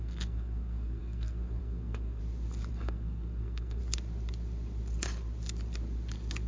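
Plastic piping bag crinkling and clicking as it is squeezed by hand and glossy slime is pressed out of it. The clicks are scattered, with a few sharper ones in the second half, over a steady low hum.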